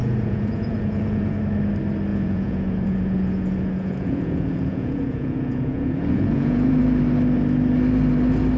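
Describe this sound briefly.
Scania Omnicity city bus heard from inside the passenger cabin, its engine and drivetrain running under way with a steady hum and road noise.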